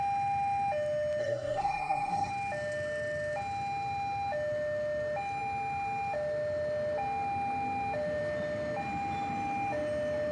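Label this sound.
crossing alarm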